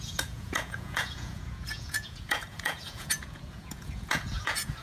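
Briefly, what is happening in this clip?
Meat cleaver chopping through raw chicken feet and legs on a round wooden chopping board: about a dozen sharp, irregular knocks, several coming in quick pairs.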